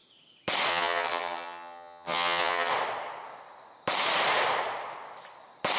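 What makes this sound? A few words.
pistol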